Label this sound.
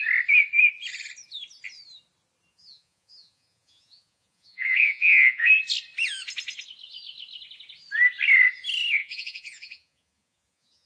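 bird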